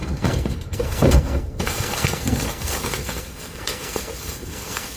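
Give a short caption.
Handling and rummaging through stored belongings: black plastic bags rustling and crinkling, with irregular knocks and clunks as objects are moved, a few of them sharper.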